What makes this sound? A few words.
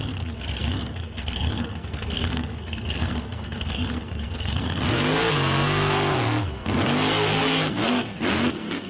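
truck engine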